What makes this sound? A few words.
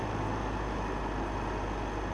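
tractor engine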